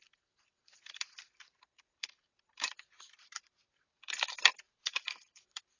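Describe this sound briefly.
Light metallic clinks and rustling from hands handling battery cable and small crimp-on wire terminals.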